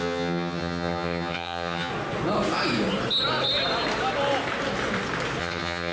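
Football players shouting to each other on an outdoor pitch, with two sharp thuds of the ball being struck, about a third of half a second in and about one and a half seconds in.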